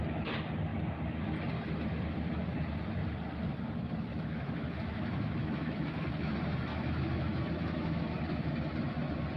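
Tracked paddy combine harvester running steadily while harvesting rice, its engine and machinery a constant drone. A single sharp click about half a second in.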